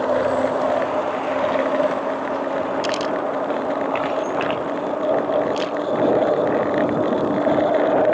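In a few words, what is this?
wheels rolling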